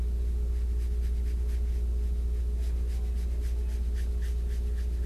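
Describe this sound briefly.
Small watercolor brush stroking and dabbing paint on watercolor paper, making faint soft swishes and light ticks, over a steady low hum.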